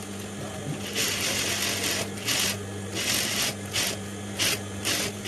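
Industrial sewing machine stitching fabric in short runs that start and stop several times, over a steady motor hum. It is sewing a lining piece to a blouse neck panel around its edge.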